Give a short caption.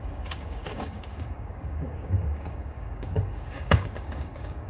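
Scattered clicks and knocks of hands working a Lippert screwless window's frame and glass loose from an RV entry door.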